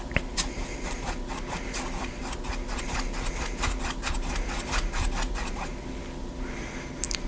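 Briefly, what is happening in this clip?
Paintbrush stroking acrylic paint onto a stretched canvas: faint, irregular scratchy brushing sounds, with a low steady hum underneath.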